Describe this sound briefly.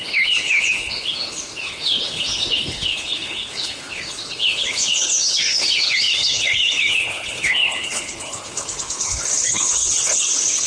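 Songbirds chirping and singing in quick repeated phrases.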